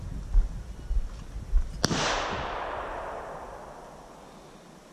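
One pistol shot: a sharp crack a little over one and a half seconds in, followed by a long echo that fades away over the next few seconds. Low thumps on the microphone come before it.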